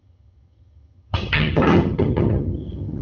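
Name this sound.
pool table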